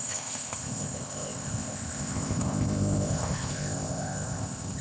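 A motor vehicle's engine passing by, growing louder to a peak about three seconds in and then easing off, over a steady high insect drone. A short rising chirp comes at the very end.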